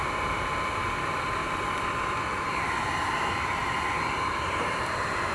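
Wagner heat gun blowing steadily, its fan and hot-air rush held on a vinyl wrap to soften the adhesive so the wrap can be peeled off the plastic.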